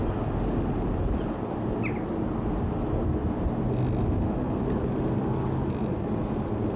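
Comco Ikarus C42 FB100 microlight flying overhead, its Rotax 912 four-cylinder engine and propeller giving a steady low drone.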